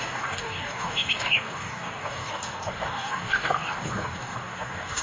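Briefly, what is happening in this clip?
Black Australorp hens clucking with short squawks.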